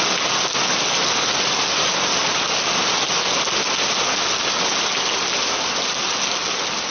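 Steady rain falling: a dense, even hiss with scattered drop ticks, gradually fading out over the second half.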